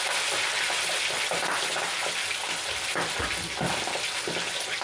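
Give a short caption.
Breadcrumb-coated chicken drumsticks deep-frying in a saucepan of hot, bubbling oil: a steady sizzle with sharp spattering pops scattered through it.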